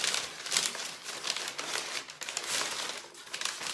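Brown kraft wrapping paper rustling and crinkling as a wrapped item is pulled out of a cardboard box and unwrapped by hand, in irregular scratchy bursts.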